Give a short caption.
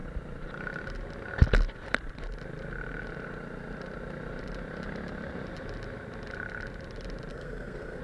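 Enduro motorcycle engine running steadily while riding a gravel track, with wind and road rush.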